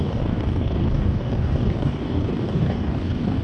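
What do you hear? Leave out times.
Paramotor's engine and propeller running steadily in flight.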